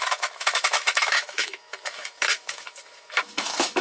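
Cardboard shipping box and plastic wrap being handled and pulled apart: a run of crackles and snaps, with two sharp clicks, one about a second in and one about two and a half seconds in.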